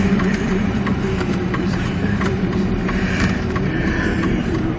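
A car's engine running at idle, heard from inside the cabin as a steady low hum.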